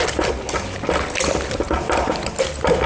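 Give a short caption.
Wire whisk beating ricotta and powdered sugar in a glass bowl.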